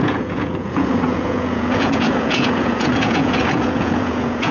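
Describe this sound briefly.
Excavator engine running steadily while the machine digs.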